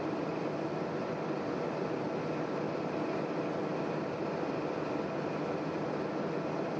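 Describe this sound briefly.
Diesel engine of a Class 43 HST power car running at a station platform with a steady drone.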